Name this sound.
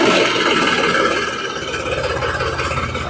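tractor engine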